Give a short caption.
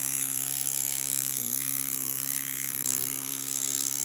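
Pneumatic air chisel hammering into stone, a steady buzzing with a hiss of air.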